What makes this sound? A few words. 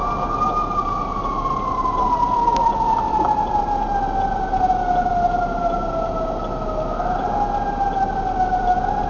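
siren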